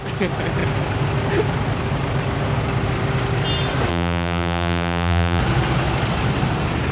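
Diesel dump truck engines running steadily at idle, a constant low rumble.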